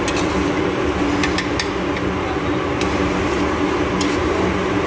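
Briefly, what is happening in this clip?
A metal slotted spatula clinks and scrapes against a large steel cooking pot as mutton pieces are stirred, giving about ten scattered sharp clicks over a steady kitchen hum.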